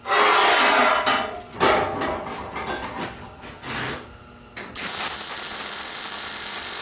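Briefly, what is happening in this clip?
Steel bar stock clanking and scraping on a steel welding table, broken by three bursts of wire-feed (MIG) welding.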